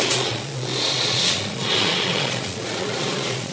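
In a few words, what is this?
breathing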